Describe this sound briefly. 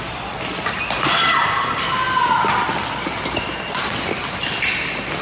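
Badminton rally.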